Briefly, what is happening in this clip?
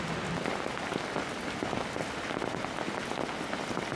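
Steady rain.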